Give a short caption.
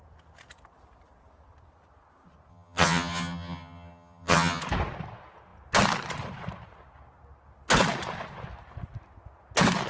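Shotgun firing eleven shots, each a sharp report with a short ringing tail.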